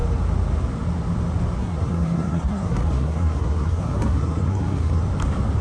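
Shuttle bus running, heard from inside the cabin: a steady low rumble of engine and road noise with a faint engine hum and a few light clicks.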